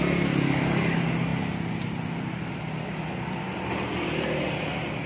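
Hot oil sizzling in a wok of deep-frying battered chicken pieces, with more pieces dropped into it. A steady low motor hum runs underneath and is loudest in the first second or so.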